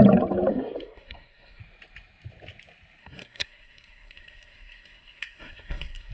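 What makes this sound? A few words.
diver bubbles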